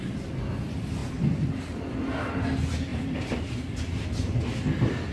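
Steady low rumble of a moving passenger train, heard from inside the carriage.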